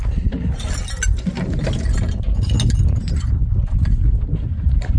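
A run of light clinks and clicks, thickest in the first second and again about three seconds in, over a low rumble.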